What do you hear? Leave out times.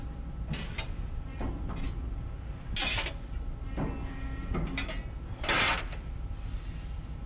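Factory floor at a press brake: a steady machine hum under frequent metallic clanks and knocks as a sheet-metal part is handled and bent.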